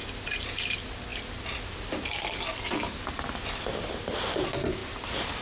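Milk being poured from a glass measuring cup into a plastic blender cup, a splashing trickle that comes in spurts. About four and a half seconds in come a few knocks and clicks as the blender's blade lid is handled onto the cup.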